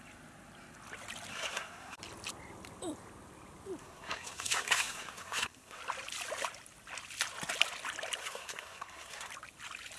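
Irregular splashing and sloshing in shallow muddy water as someone wades and grabs at fish by hand, starting about half a second in with the strongest splashes around the middle and again later on.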